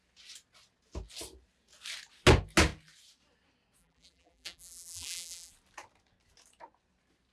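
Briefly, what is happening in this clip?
Green onions rustling as they are handled in a plastic tub, with dull knocks of a plastic mesh basket.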